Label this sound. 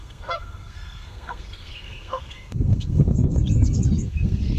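goose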